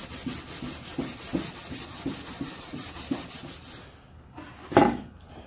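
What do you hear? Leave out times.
Green abrasive scouring pad scrubbing the aluminum turntable of a Delta compound miter saw in steady, rapid strokes.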